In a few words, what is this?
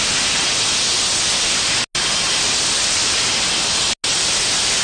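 static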